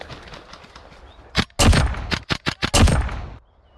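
WE MP7 gas blowback airsoft rifle firing a quick string of shots: a single shot, a short burst, four separate shots and another burst, all within about two seconds.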